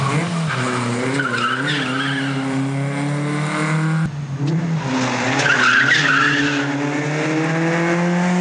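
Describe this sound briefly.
Rally car engines revving hard and dropping back again and again as the cars accelerate, shift and brake through tight corners, with tyres squealing at times.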